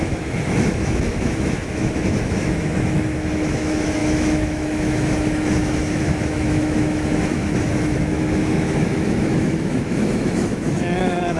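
Kawasaki Ninja 250R parallel-twin motorcycle cruising at steady highway speed: wind rushing over the microphone with a steady engine hum underneath.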